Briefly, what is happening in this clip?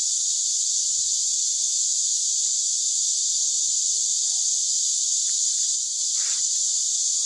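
Steady, high-pitched insect chorus, with a few light clicks and taps of split bamboo strips being laid crosswise on the ground to start a woven basket.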